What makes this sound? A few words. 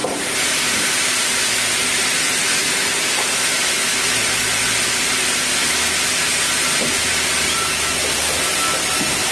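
sawmill machinery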